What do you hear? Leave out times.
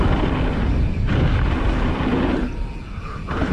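Enduro mountain bike riding fast down a dirt singletrack: knobby tyres rolling and skidding over the ground, with wind rushing on the microphone and constant knocks and rattles from the bike over bumps. The noise swells and eases with the terrain.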